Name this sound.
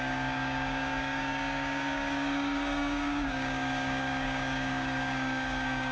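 motorcycle engine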